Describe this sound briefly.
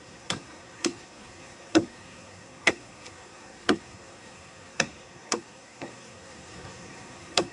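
Machete chopping into wood.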